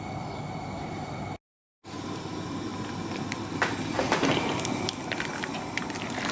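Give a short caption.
Propane camp-stove burner lit and running with a steady hiss.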